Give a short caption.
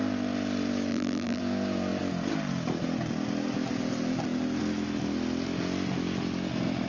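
Turbocharged Yamaha Raptor 700 quad's single-cylinder engine revving hard, its pitch wavering up and down as the rear tyres spin in a burnout.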